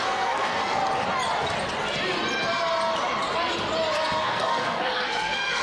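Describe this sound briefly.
Basketball dribbled on a hardwood gym floor during live play, over a steady din of crowd voices and shouts in a large gym.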